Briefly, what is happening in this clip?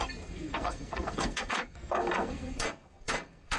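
A hand hammer knocking on a steel plate and screw clamp fitted to a truck chassis rail, setting the plate in place before it is welded. It makes a dozen or so sharp metallic knocks at an uneven pace.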